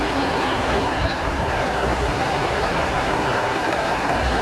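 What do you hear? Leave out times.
Wind blowing, a steady rushing noise.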